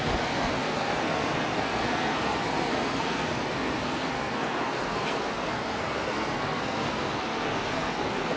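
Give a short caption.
Ocean surf breaking on a sandy beach, a steady wash of waves.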